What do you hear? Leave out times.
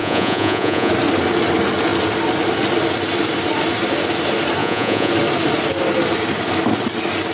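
Hot oil sizzling in a kadai as a wet ginger, garlic, chili and black-pepper paste is spooned in on top of fried onions, over a steady hum.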